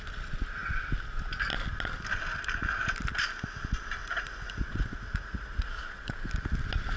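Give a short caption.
Wind and movement noise on a skier's action-camera microphone while skiing, a steady rumble and hiss broken by scattered sharp clicks and knocks of gear.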